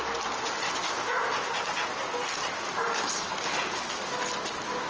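A dog whining in several short, high whimpers, excited by a rag lure being worked on a fishing rod's line, with faint clicks and rustles in between.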